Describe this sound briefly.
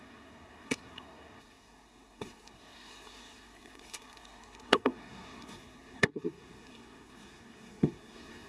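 Intermittent wooden knocks, clatters and rustling as a folding bamboo table and wood-and-canvas camp chairs are set up on rocky ground and dry sticks are handled.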